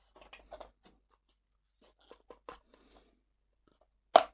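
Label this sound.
plastic container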